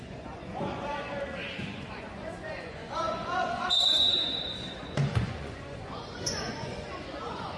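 Referee's whistle blown once about halfway through, a steady shrill blast of about a second, over voices calling out in a gymnasium. A basketball bounces on the hardwood just after the whistle.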